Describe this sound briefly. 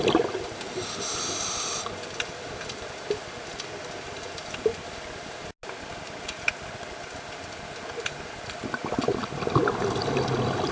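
Scuba diver breathing through a regulator underwater.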